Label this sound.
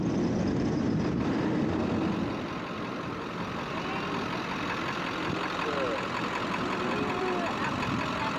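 pickup truck engine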